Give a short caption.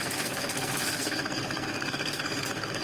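Film projector running, a steady mechanical rattle from its film-advance mechanism.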